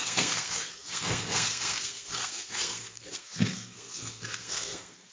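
Bubble wrap and plastic packing rustling and crinkling as a hand rummages among small plastic bottles in a cardboard box, with a louder knock about three and a half seconds in. The rustling stops shortly before the end, then comes back briefly.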